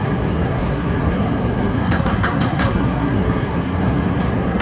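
Light clinks of kitchen utensils, about six in quick succession a little over two seconds in, over a steady rushing kitchen background, with one sharper, louder knock just before the end.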